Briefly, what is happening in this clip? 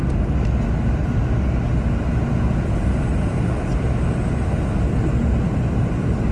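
Cabin noise of a Boeing 717 with Rolls-Royce BR715 engines, landing: a steady roar of engines and rushing air through the touchdown and the rollout on the runway.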